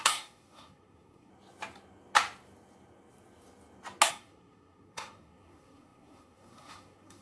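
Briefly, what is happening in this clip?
Plastic packaging bags crinkling and rustling as vacuum-cleaner accessories are unwrapped and lifted from a cardboard box, with scattered sharp clicks and knocks of the plastic parts.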